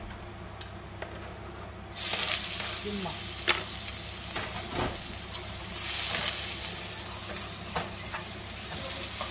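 Hot oil sizzling in a frying pan, switching on suddenly about two seconds in and then running steadily, with a few sharp clinks of a utensil.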